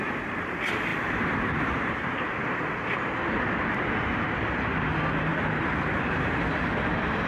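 Steady noise of a vehicle running, with a short click about half a second in.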